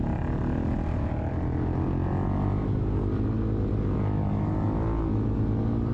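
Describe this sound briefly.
ATV engines running hard on a dirt trail, the pitch rising and falling with the throttle and dipping briefly a few times as the rider lets off.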